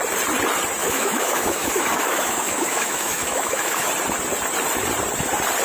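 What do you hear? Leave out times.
Several people wading through a shallow stream in sandals: water splashing and sloshing with each step in an irregular patter, over a steady high-pitched buzz.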